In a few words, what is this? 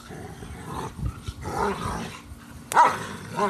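dog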